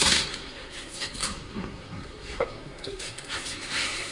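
Metal clanks and knocks of a semi-trailer dual wheel and tire being worked off the hub with a long-handled wheel dolly, over a steady low hum.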